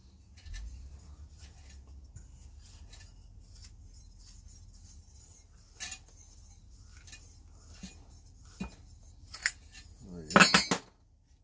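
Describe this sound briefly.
Metal clinks, knocks and scraping as an aluminum security light fixture is taken apart by hand with a screwdriver.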